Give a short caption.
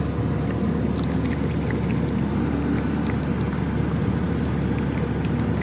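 Pit bull puppy gnawing and licking a piece of raw chicken: scattered small wet clicks and smacks from its mouth over a steady faint hiss.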